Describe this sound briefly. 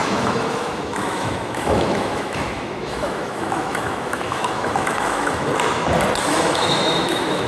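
Table tennis rallies: the celluloid ball clicking off paddles and the table top in irregular runs of hits, with background voices in the gym hall.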